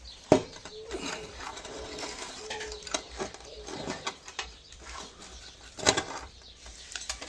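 Handling noise from a juniper bonsai and its pot being moved close to the microphone: rustling foliage and scattered knocks, the sharpest about half a second in and another about six seconds in.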